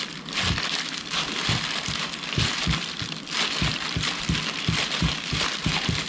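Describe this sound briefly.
Disposable plastic gloves crinkling and rustling as hands roll and squeeze a kimbap roll of seaweed and rice, with many soft low bumps as the roll is pressed against a wooden cutting board.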